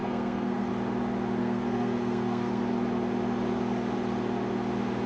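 GE countertop turntable microwave oven running, a steady hum.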